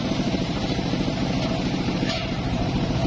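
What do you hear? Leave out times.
Engine-driven homemade circular saw bench ripping a gmelina (white teak) log: a steady high hiss of the blade cutting through the wood for almost half the time.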